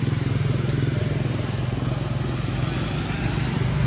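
Motorbike engine running steadily with a low, even drone and rapid pulsing and no change in pitch.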